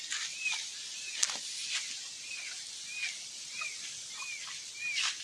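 A bird chick peeping: short, high, arched peeps repeated steadily about twice a second, with a couple of faint taps.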